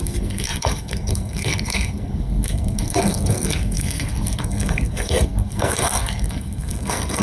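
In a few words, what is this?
slime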